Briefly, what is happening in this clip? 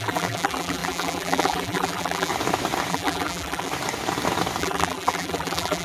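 Steady rain falling on an umbrella canopy overhead: a dense, even hiss of countless small drop taps that doesn't let up.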